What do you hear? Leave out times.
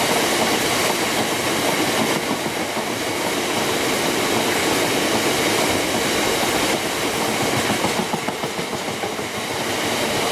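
Diesel-hauled freight train of box wagons passing close by.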